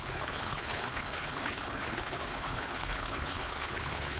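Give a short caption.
Pan of bonito steaks, potatoes, tomatoes and green peppers simmering in oil and water on a gas hob, a steady sizzling hiss full of small pops and crackles.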